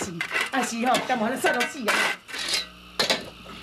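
A shovel digging into the ground, its blade giving several sharp metallic clinks and scrapes under a man's speech, with a low steady hum in the last second or so.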